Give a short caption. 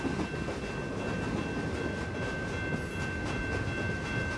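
Freight train cars rolling past at speed: a steady heavy rumble of wheels on rail with clickety-clack over the rail joints. A thin high ringing tone runs under it throughout.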